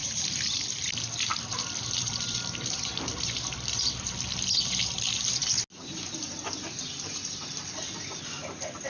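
Water from a hose gushing over a rooster's feathers and splashing onto wet concrete: a steady splashing hiss that cuts off abruptly about five and a half seconds in, leaving only faint background sounds.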